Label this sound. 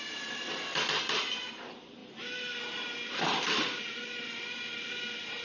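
robot motor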